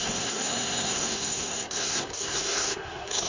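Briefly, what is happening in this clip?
Hand-held flat turning tool cutting into a bamboo blank spinning on a homemade wood lathe: a continuous hissing, scraping cut over the lathe's steady running hum. The cutting noise breaks off briefly several times as the tool leaves the wood.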